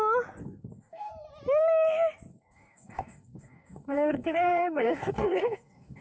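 A woman's voice making drawn-out, high-pitched vocal sounds and laughing, without clear words, in three bursts.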